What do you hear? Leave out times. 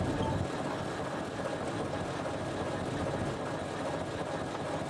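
TEM2 diesel shunting locomotive on the move, heard from its outside walkway: a steady mix of diesel engine noise and wheels running on the rails.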